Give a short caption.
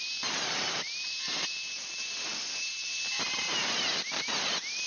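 Handheld electric grinder working a rusty steel floor pan, switched on in many short bursts; each burst rises quickly to a steady high whine, over a hiss of grinding.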